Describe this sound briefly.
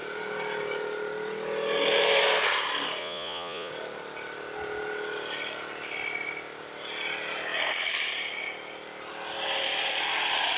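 Firman four-stroke brush cutter running and cutting grass and weeds. The steady engine note swells and eases several times as the spinning line head sweeps through the growth.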